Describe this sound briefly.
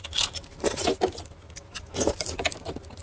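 Close-miked eating sounds from braised beef marrow bones: irregular wet chewing and smacking, mixed with clicks and scrapes of a thin metal spoon digging marrow out of the bone.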